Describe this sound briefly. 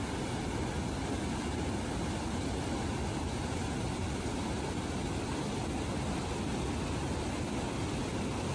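Brown floodwater churning through wide river rapids over rocks: a steady, loud rushing that is heaviest in the low range.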